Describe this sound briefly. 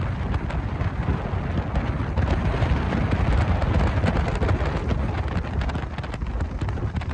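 Wind buffeting the microphone on a moving boat: a loud, gusty rushing that swells and eases.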